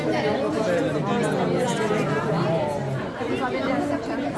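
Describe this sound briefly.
Crowd chatter: many people talking at once, their voices overlapping continuously so that no single speaker stands out.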